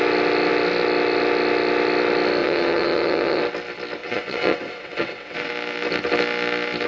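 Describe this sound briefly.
Vintage shortwave radio giving off a steady hum made of many held tones.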